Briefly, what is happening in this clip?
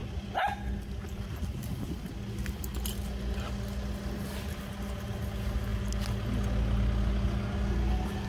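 Steady low drone of diesel construction machinery running at the canal works, with three short dog barks.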